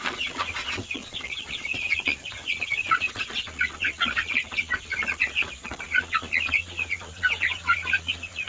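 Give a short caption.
A flock of young chickens calling as they peck at scattered grain: many short, high chirps overlapping without a break, with the light taps of beaks on the floor.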